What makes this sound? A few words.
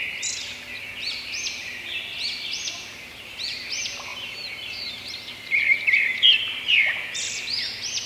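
bird, frying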